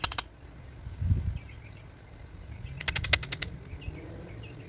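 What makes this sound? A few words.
garden fence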